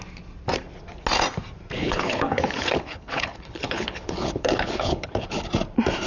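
Wood rasp filing the angled end of a pine board with repeated back-and-forth scraping strokes that start about one and a half seconds in. It is smoothing the uneven edge left by a freehand saw cut.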